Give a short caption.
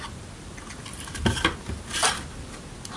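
Liquid-glue bottle tip scratching and rubbing on cardstock flaps as glue is spread, with light paper handling noises.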